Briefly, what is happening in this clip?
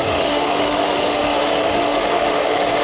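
Handheld electric mixer running steadily at speed, its beaters whipping milk and gelatin in a glass bowl.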